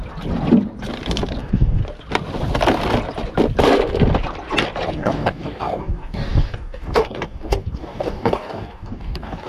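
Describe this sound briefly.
Irregular sharp clicks and knocks of lures and a plastic tackle box being handled and rummaged through.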